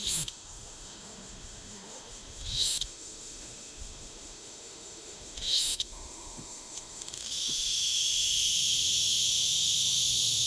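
Cicada calling: three short high-pitched buzzes a few seconds apart, then a loud, continuous shrill buzz that switches on about seven and a half seconds in and holds steady.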